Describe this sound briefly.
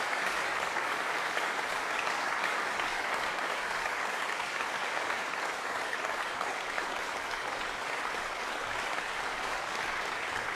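Sparse concert-hall audience applauding steadily.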